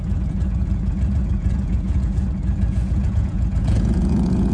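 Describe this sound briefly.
Motorcycle V-twin engine idling close by with a steady low throb.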